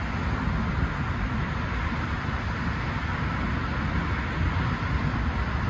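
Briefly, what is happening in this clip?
Steady road traffic on a busy multi-lane expressway: a continuous wash of tyre and engine noise with a low rumble, unbroken by pauses.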